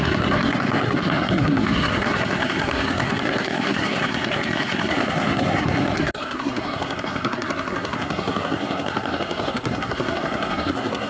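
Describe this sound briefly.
Single-cylinder diesel engine of a two-wheel walking tractor (power tiller) chugging steadily as it works mud with cage wheels, with a few dull thumps.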